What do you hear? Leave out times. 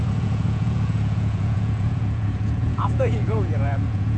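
Proton Putra's 4G93 twin-cam four-cylinder, fitted with a 272 high cam, idling steadily at a constant pitch, with indistinct voices talking over it.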